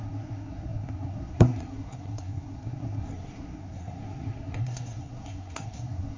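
A few faint, scattered clicks and taps from small paper pieces and scissors being handled on a cutting mat, the clearest about a second in.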